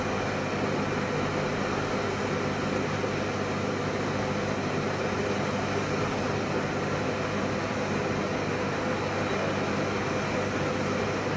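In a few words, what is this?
forklift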